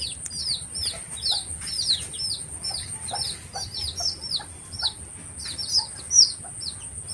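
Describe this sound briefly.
Gà nòi (Vietnamese game fowl) chicks peeping in brooder cages.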